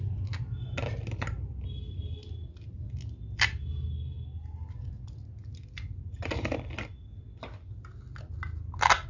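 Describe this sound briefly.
Plastic toy cutting-fruit pieces handled by hand: fruit halves pulled apart at their velcro pads with short ripping sounds, and hard plastic pieces clicking and knocking together.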